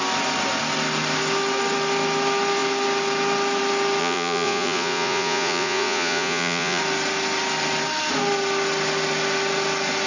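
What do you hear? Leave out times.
Two Makita 18V cordless hammer driver-drills, a BHP458 and a BHP459, both drilling into a concrete block at once. Their two motors whine steadily and loudly over the noise of the bits cutting the concrete.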